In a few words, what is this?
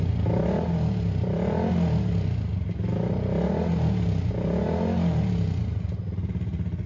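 motorcycle exhaust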